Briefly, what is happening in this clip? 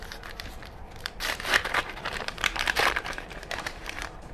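Wrapper of a collectible card pack being torn open and crinkled by hand.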